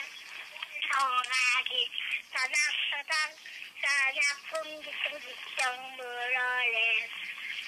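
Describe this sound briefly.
A young child's high voice singing short phrases, several of them on long held notes, the sound thin and cut off at the top as over a phone line.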